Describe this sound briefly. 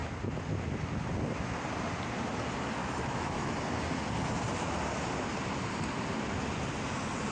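Steady road traffic noise.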